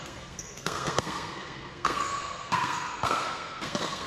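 Pickleball paddles striking a hard plastic pickleball: a string of sharp, hollow pops, five or six in all, spaced about half a second to a second apart. Each pop rings out in a large, echoing hall.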